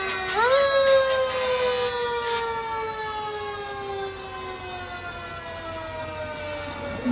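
A Mack fire engine's siren winding down in a slow falling wail, with one quick rise about half a second in before it keeps sliding lower. A short low sound comes near the end.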